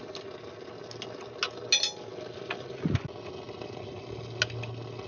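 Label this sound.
water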